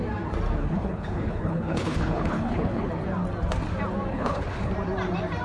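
Badminton rally: several sharp racket strikes on the shuttlecock, the loudest about one and a half and three and a half seconds in, over the chatter of voices in a sports hall.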